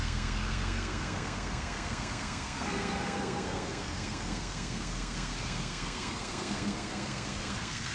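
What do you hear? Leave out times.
Heavy rain falling steadily on a wet street, with a low rumble of motor vehicles on the road that comes and goes.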